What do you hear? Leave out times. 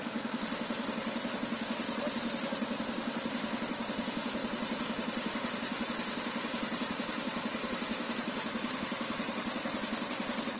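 Single-cylinder diesel engine of a two-wheel power tiller running steadily at an even, unchanging speed.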